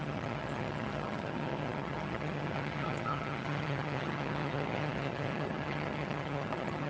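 Steady rush of a shallow stream flowing, with a faint low steady hum underneath.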